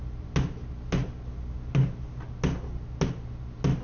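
Chalk striking a blackboard while a diagram is drawn: six sharp taps at uneven intervals of about half a second to a second, with quiet between them.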